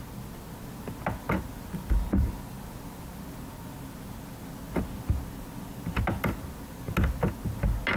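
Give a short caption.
Computer keyboard keys tapped irregularly: a few separate keystrokes.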